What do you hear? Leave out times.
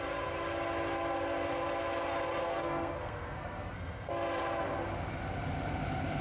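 CSX diesel locomotive's air horn blowing the grade-crossing signal.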